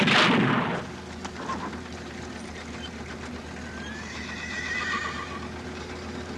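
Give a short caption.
Horse neighing.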